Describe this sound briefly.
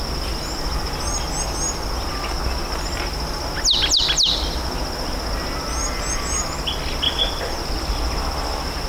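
Bird calls.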